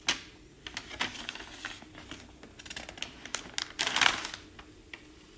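Paper pages of a printed instruction manual being handled and turned: a run of soft rustles and small clicks, with the loudest swish of a page turning about four seconds in.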